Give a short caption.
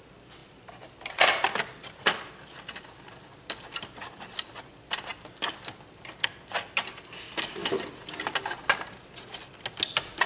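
Irregular clicks and knocks of plastic and sheet-metal parts being handled inside an open HP ProLiant DL360 G7 server chassis, as the cache battery and its cable are unclipped and the plastic air shroud is worked loose.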